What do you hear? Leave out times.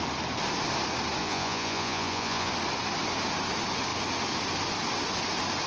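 Water pouring over a concrete river dam's spillway.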